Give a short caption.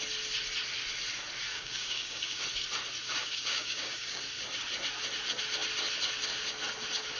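Dog grooming dryer blowing air from its hose onto a Bedlington terrier's wet coat: a steady rushing hiss, with a faint hum that fades in and out.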